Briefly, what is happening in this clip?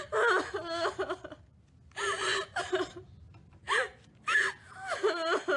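A woman sobbing hard, with gasping breaths and several broken, wavering cries.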